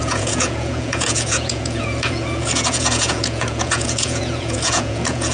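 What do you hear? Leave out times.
Chef's knife chopping roast pork on a wooden cutting board: irregular sharp knocks and crunches of the blade through the meat and skin onto the board.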